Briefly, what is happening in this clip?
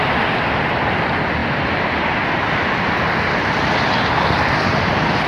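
Steady, even rushing noise of open-air ambience, with no distinct events.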